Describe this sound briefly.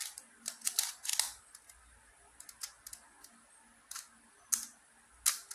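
QiYi MoFangGe Master Pyraminx, a plastic pyramid twisty puzzle, clicking and clacking as its layers are turned by hand: scattered single turns.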